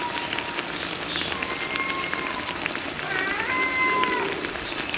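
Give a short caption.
Ripe-banana fritters frying in hot oil in a pan, a steady dense crackling sizzle. A few faint held pitched tones come and go above it.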